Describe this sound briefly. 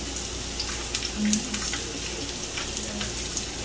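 Cauliflower frying in vegetable oil, a faint steady sizzle with scattered crackles and pops.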